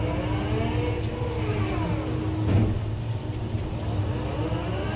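Excavator diesel engine running steadily, heard from inside the cab, with a hydraulic whine that rises and falls twice as the boom and bucket work. A single knock about halfway through.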